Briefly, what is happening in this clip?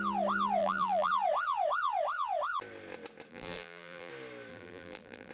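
Motorcycle engine: a bike goes by with its engine note falling.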